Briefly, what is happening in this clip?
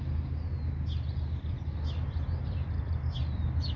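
Distant SOCATA TB 10 Tobago's four-cylinder piston engine running with a steady low drone before the take-off run, with birds chirping again and again over it.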